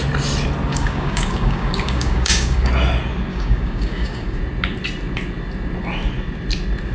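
Cooked, sauce-coated white pepper crab being cracked and pulled apart by hand: small sharp cracks of shell and wet squishing as the meat is picked out, with a brief sucking sound near the end as a piece of shell is put to the mouth.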